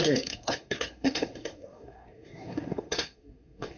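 Plastic Lego pieces clicking and rattling as a handheld Lego web shooter is handled: a quick run of sharp clicks about a second in, and another couple of clicks near three seconds.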